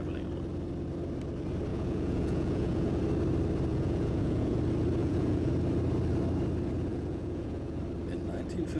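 Lockheed L-1049 Super Constellation's Wright R-3350 radial piston engines and propellers in flight, heard from inside the cabin: a steady, loud, low drone of several deep tones. It swells a little in the middle.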